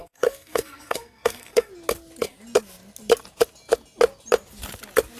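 Knife chopping steadily on a wooden chopping board, about three even strokes a second, as when mincing food by hand.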